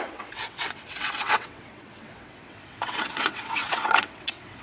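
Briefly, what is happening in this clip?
Metal sockets and a ratchet clinking and rattling against each other as tools are picked out of a toolbox socket tray, in several short spells of handling.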